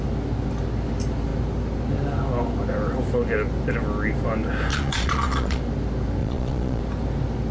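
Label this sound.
chainsaw parts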